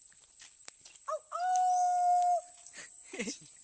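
A single loud, long call: a short rising note, then one steady pitch held for about a second before it stops.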